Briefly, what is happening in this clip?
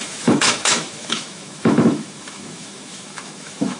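Scattered knocks and bumps at irregular intervals.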